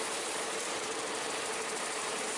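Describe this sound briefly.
John Deere 216 lawn tractor engine running steadily just after a cold start on choke, with a steady whine over the engine noise; the owner hears noise from the PTO, which he thinks could just need gapping.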